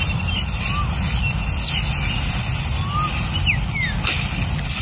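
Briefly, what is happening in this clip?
Field ambience.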